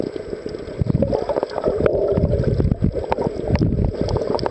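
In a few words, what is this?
underwater water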